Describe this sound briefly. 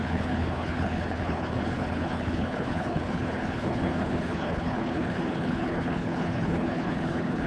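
Steady drone of a light touring aircraft's engine and propeller in flight, heard inside the cabin: a loud, even hum made of several steady low tones.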